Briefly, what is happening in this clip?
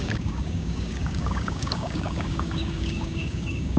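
Kayak paddles dipping and dripping in calm water as the kayak is paddled, with scattered small splashes over a steady low rumble.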